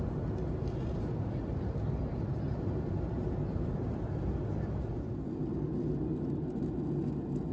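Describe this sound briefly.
Steady low rumble of a Boeing 737-900ER in flight, heard inside the cabin: engine and airflow noise during the descent.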